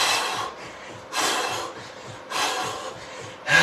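A man breathing hard, out of breath from high-intensity sprint exercise: three heavy, rasping breaths about a second apart.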